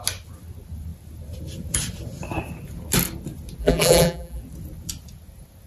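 Metal pliers and small hardware being handled on a wooden workbench board: several sharp clicks and knocks, the loudest about four seconds in, over a low rumble.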